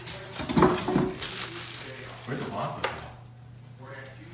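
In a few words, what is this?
plastic bag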